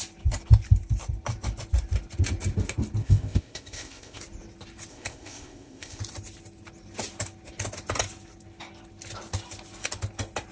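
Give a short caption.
Knife cutting along a mulloway's body while filleting it on a plastic board: a long run of small crackling clicks and scrapes as the blade works through scales, flesh and along the bones.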